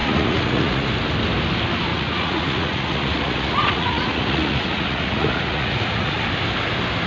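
Steady rushing wind noise on the phone's microphone outdoors, even throughout with no distinct events.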